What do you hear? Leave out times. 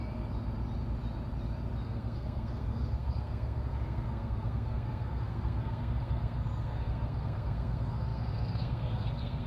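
Two-stroke opposed-piston 10D100 diesel engines of a 2TE10-series locomotive working hard under load as it pulls a freight train away, a deep steady rumble that grows louder as it approaches, with a steady whine over it.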